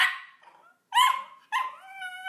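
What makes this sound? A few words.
cat meow, dog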